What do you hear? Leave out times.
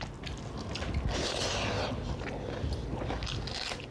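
Close-miked eating sounds: chewing and lip smacking, with many small clicks of fingers working rice and curry on china plates.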